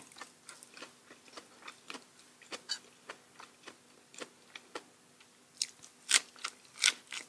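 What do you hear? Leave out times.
Close-miked mukbang eating of raw oysters and crisp vegetables.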